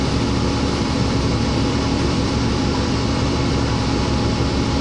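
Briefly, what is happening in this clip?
Cummins ISL diesel engine of a New Flyer D40LF transit bus idling while the bus stands still, heard inside the passenger cabin as an even drone with a constant hum.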